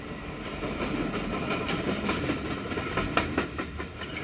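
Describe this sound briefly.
Freight train cars rolling past close by, steel wheels clattering and clanking on the rail.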